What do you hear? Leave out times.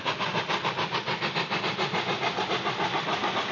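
LMS Jubilee 6P three-cylinder 4-6-0 steam locomotive No. 45596 'Bahamas' working hard with a train of coaches, its exhaust beats coming fast and even.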